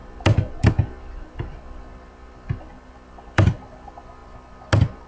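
Scattered single keystrokes on a computer keyboard: about seven separate clicks spread out with gaps between them, four of them louder than the rest.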